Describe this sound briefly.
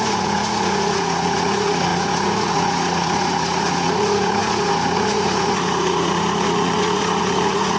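Truck-mounted leaf vacuum loader running steadily, its engine and impeller fan giving a constant hum with a slightly wavering whine over the rushing hiss of air and leaves drawn through the large suction hose.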